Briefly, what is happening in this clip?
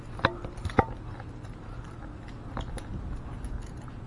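Scattered clicks and light knocks of small objects being handled by hand.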